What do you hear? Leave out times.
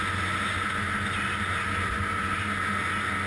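Ski-Doo snowmobile's 800R two-stroke twin engine under way.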